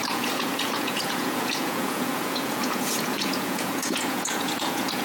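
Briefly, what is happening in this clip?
Weimaraner lapping milky water from a stainless-steel bowl.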